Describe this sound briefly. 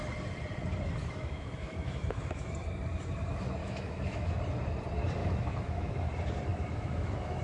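Tokyo Monorail train running, heard from inside the car: a steady low rumble with a motor whine that rises slowly in pitch as the train picks up speed out of the station.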